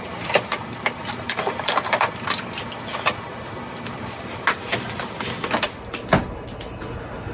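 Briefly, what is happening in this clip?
Light, irregular clicks and taps of makeup items being handled: a makeup brush and cosmetic products knocked and set down. The clicks come in a scattered run for most of the stretch.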